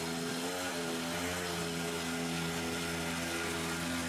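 Mini pocket bike's small engine running steadily at a fast idle, its pitch wavering slightly a couple of times in the first two seconds.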